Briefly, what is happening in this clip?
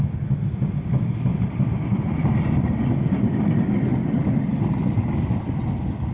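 Trams running on snow-covered track with a low rumble.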